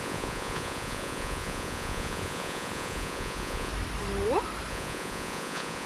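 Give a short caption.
Steady outdoor background hiss.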